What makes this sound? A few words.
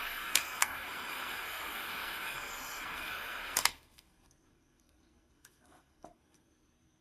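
torch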